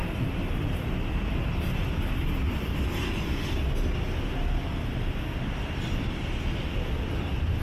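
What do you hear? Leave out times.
Freight train's container wagons rolling past on the rails as the train departs, a steady rumble.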